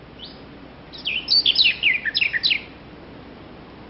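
A small bird singing: one short rising note about half a second in, then a quick phrase of a dozen or so notes, each falling in pitch, lasting about a second and a half.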